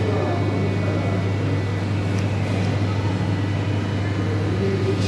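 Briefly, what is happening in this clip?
Steady low hum of a restaurant dining room's background noise.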